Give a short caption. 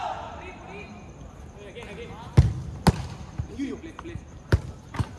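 Football being kicked on an artificial-turf pitch: a run of sharp thuds of boot on ball.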